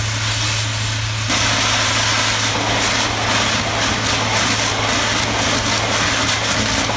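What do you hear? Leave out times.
A high-pressure water jet demolishing the concrete edge of a road bridge (hydrodemolition): a loud, harsh hissing racket that pulses unevenly.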